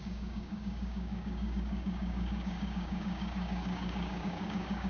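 Diesel engine of a State Railway of Thailand train running steadily, an even low throb with a deep hum underneath.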